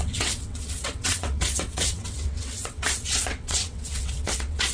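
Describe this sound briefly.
A deck of oracle cards being shuffled by hand.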